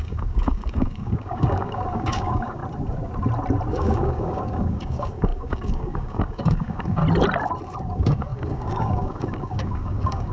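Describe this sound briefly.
Underwater.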